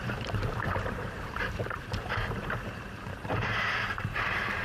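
Kayak paddle strokes in seawater: splashing and dripping close to the hull, with a louder rush of water about three and a half seconds in.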